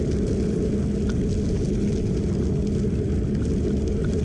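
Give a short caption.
Wind rushing over the microphone of a camera moving at about 15 mph along a gravel trail: a loud, steady, low rumble that does not let up.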